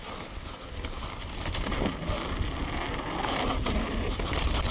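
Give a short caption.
Mountain bike ridden fast downhill over dirt and a wooden boardwalk: tyres rolling and the bike rattling and knocking over bumps, under heavy wind rumble on the microphone.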